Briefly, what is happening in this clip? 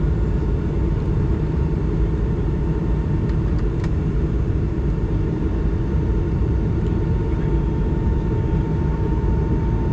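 Cabin noise of an Airbus A220 in its climb: the steady roar of its Pratt & Whitney PW1500G turbofans and the rushing air, heard from inside the cabin.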